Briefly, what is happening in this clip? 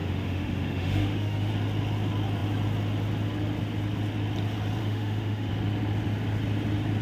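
A fire engine's pump engine runs steadily, driving water through a hose onto a burning car.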